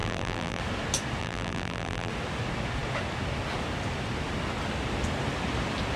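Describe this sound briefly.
Steady rush of wind.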